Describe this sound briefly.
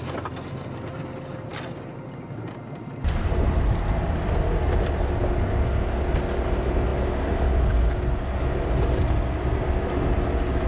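VW California camper van driving over a rough off-road track: a deep rumble with scattered knocks.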